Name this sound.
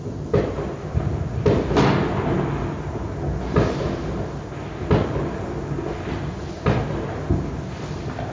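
fireworks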